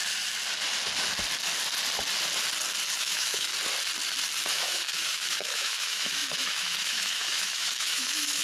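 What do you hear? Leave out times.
Meat frying: a steady sizzle with a few sharp pops.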